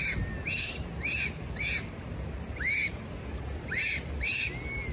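Japanese macaque giving short, high coo calls, about nine in quick, uneven succession, each rising and falling in pitch. The last is a longer call that glides down near the end. A low steady rumble runs underneath.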